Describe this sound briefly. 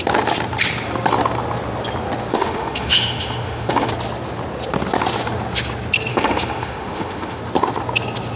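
Tennis rally on a hard court.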